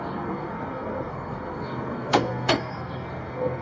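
Two sharp hammer-on-chisel blows against a door lock, about a third of a second apart, with a brief metallic ring after the second.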